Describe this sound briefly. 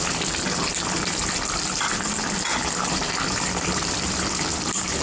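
Thick curry gravy bubbling in a pan on the heat while a wooden spatula stirs it, with a few light knocks and scrapes against the pan.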